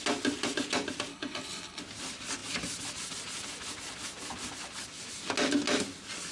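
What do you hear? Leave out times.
A cloth rubbed hard back and forth over a Teflon-coated heating plate, working a primer coat of graphene ink into the surface. The strokes come in bursts, with quieter stretches between.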